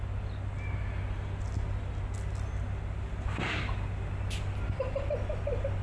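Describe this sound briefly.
Domestic cat vocalising while at play: a short rapid chirping trill.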